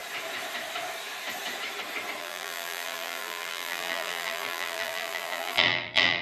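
Gas torch flame hissing steadily while heating a seized bolt on a tank's engine to free it. Near the end, a quick run of sharp, ringing metal strikes starts, about two or three a second.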